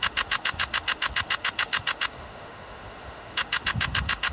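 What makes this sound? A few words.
camera shutter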